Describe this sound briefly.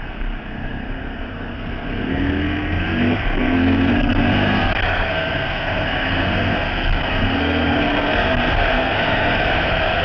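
Dirt bike engine running at speed, its note climbing and dropping again and again as the throttle opens and closes, under heavy wind rush on a helmet-mounted camera.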